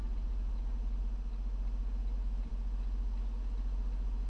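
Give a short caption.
Detroit DD15 diesel engine of a 2016 Freightliner Cascadia running at low speed, heard from inside the cab as a steady low hum.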